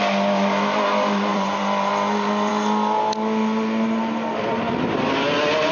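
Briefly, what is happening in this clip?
Historic racing cars on a hillclimb, their engines running hard one after another through a hairpin.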